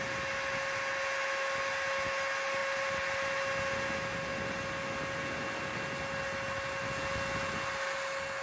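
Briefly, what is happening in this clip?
Router spindle of a home-built CNC mill running with a steady whine as it mills plaster, mixed with the steady rush of a shop vacuum on the dust hose.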